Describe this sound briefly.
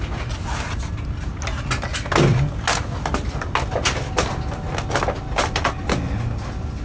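Scattered sharp plastic clicks and snaps as the plastic bottom cover of an Acer Chromebook is pried loose and its clips pop free.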